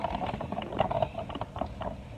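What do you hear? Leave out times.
Handling noise.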